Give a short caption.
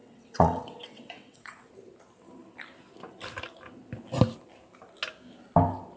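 A person chewing string hoppers and curry, with wet mouth sounds and three sharper clicks spread through the stretch.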